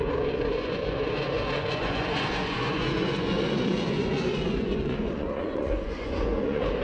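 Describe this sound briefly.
Fighter jet flying past overhead: a loud, continuous jet engine noise.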